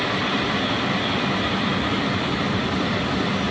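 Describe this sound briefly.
Steady rushing rumble of a recorded waterfall, played through the sound system of a projected media-art waterfall installation, with a faint low steady hum underneath.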